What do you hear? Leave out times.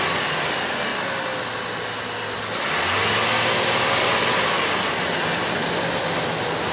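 2004 Chevrolet Trailblazer EXT's Vortec engine running.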